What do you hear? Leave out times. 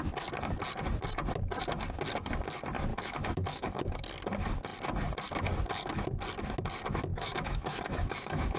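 Socket ratchet clicking quickly and unevenly as a long 14 mm rear seatbelt anchor bolt is backed out.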